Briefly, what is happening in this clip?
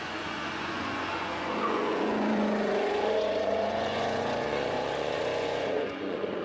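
Ford Mustang Shelby GT500's V8 accelerating hard on a race track in several separate passes, its exhaust note rising in pitch through each run.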